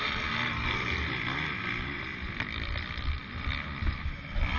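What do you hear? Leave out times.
Motocross bikes revving and running around the track at a distance, their pitch rising and falling, over wind noise on the helmet-mounted microphone. Irregular low knocks on the microphone come and go.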